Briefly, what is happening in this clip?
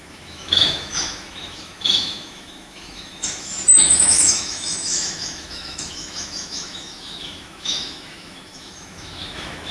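Gouldian finches calling with short, high chirps scattered irregularly.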